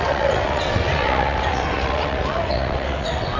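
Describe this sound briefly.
Volleyball rally in a large echoing gym: the ball being struck with sharp smacks, sneakers squeaking briefly on the hardwood floor, and players calling out over background chatter.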